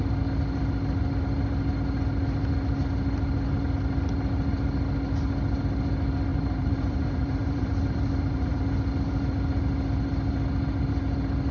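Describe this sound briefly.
City bus engine idling steadily, a constant low rumble with a steady hum.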